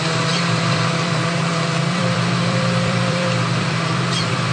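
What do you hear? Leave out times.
Countertop blender running steadily at speed with a steady motor hum, blending a banana shake with ice.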